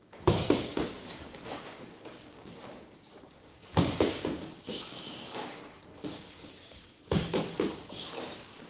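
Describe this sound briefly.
Boxing gloves striking focus mitts and a strike shield in fast combinations.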